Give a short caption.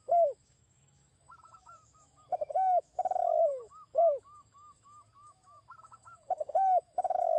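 A spotted dove and a zebra dove cooing.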